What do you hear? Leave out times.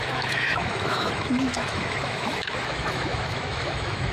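River water flowing and lapping steadily at the bank, with a few faint small clicks over it.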